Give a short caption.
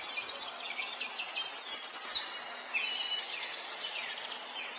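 Birds chirping and trilling in repeated bursts of rapid high chirps, over a faint steady hiss.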